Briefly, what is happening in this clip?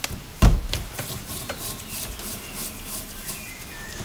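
Clay being wedged and kneaded by hand on a workbench: soft rubbing and pushing with a few dull thumps.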